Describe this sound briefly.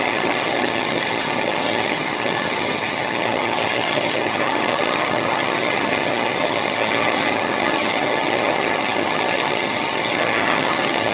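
Handheld gas torch flame hissing steadily as it heats a fluxed bandsaw blade joint to flow silver solder.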